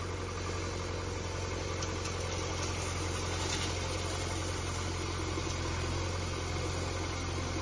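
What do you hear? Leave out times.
Diesel engine of a JCB backhoe loader running steadily with a strong low hum while the backhoe arm works.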